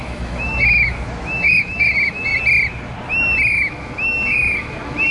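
Whistles blown in short repeated blasts, two or three a second and several overlapping. They are the loudest sound, over a steady low crowd rumble.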